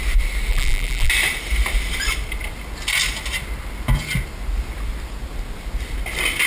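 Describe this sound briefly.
Household objects being handled and moved: scattered knocks and clicks and a few short rustles, over a constant low rumble.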